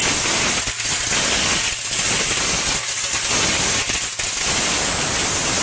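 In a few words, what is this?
cement mixer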